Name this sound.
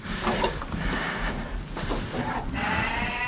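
sheep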